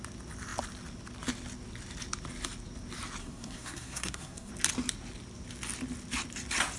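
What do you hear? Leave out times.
Fillet knife cutting a fillet off a bluegill.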